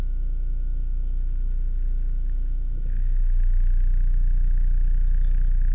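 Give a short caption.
Volkswagen T3 Syncro van's engine running under load at low speed, heard from inside the cabin.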